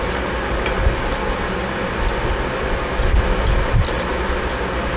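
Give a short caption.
Eating sounds at the table: scattered small clicks and smacks of chewing, and of fingers picking apart fried tilapia, with a few dull soft knocks.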